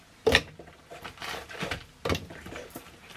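Frozen fruit chunks dropped into a plastic blender cup, landing with sharp clunks, one loud one about half a second in and another near the three-quarter mark, with smaller knocks and handling noises between.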